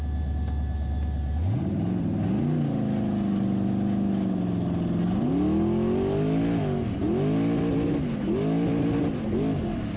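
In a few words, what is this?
race car engine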